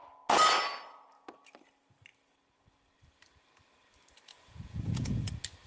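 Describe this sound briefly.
Semi-automatic pistol firing light handloads in three strings of quick shots, each shot trailed by the clanging ring of a struck steel plate target.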